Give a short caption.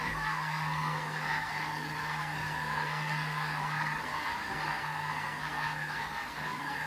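A large flock of geese calling overhead, a continuous many-voiced din of honks.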